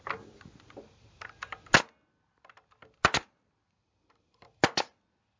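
Pneumatic nailer firing nails through a wooden cap piece into a rafter: four sharp shots about every second and a half, each of the last three a quick double crack. Light taps and clicks come before the first shot.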